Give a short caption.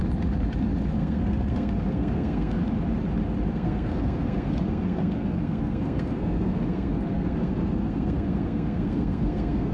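Inside the cabin of a jet airliner rolling along the runway just after landing: a steady low rumble of engines and wheels, easing a little as the aircraft slows.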